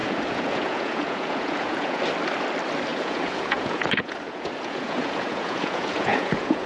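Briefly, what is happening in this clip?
Shallow creek running over stones in a riffle, a steady rushing.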